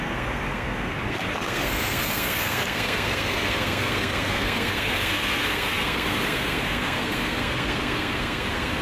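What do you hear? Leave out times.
Steady din of tea-factory machinery running.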